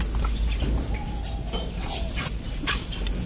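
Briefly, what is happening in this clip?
A long hoof-trimming blade cutting and chopping an overgrown donkey hoof on a trimming stand: irregular sharp cracks and knocks as the horn is sliced away.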